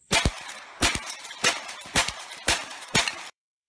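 A lever-action rifle fired six times in quick succession, about half a second to two-thirds of a second between shots. The sound cuts off suddenly after the last shot.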